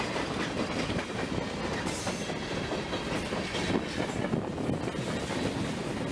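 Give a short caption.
Freight train rolling past close by at speed, its double-stack container cars and boxcars rumbling and clattering on steel wheels over the rails.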